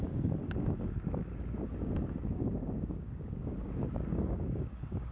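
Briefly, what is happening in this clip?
Jelcz 120M city bus running in street traffic, heard through heavy wind rumble on the microphone.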